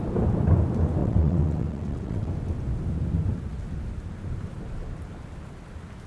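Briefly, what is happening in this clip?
Steady rain falling.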